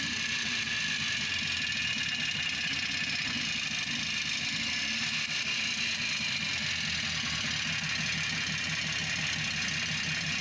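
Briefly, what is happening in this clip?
Freshly rebuilt Excelsior Talisman air-cooled two-stroke twin engine of a Berkeley T60 running steadily at idle with an even, rapid firing rhythm.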